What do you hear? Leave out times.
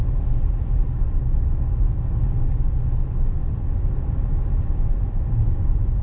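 Car cabin noise while driving at road speed: a steady low rumble of engine and tyres.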